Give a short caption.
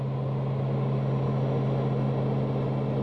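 Steady cabin drone of a TBM 850 in cruise: the Pratt & Whitney PT6A-66D turboprop and its propeller turning at about 2,000 rpm. It is a constant low hum over an even rushing noise.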